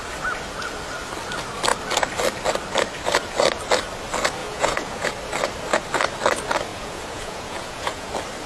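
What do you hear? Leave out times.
Beaver gnawing a tree trunk, its front teeth chiselling into the wood in a quick, uneven run of sharp clicks.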